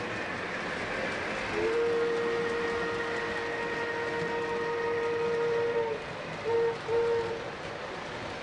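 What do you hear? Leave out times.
Lionel PRR S2 turbine model's sound-system whistle blowing a chord: a brief toot.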